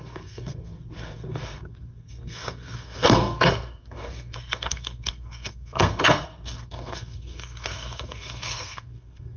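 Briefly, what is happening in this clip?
Cardboard box and its wrapping being opened and unpacked by hand: tearing, rustling and crinkling, with scattered sharp knocks and taps.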